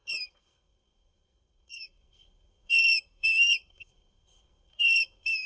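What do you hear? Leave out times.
Rat squeaking.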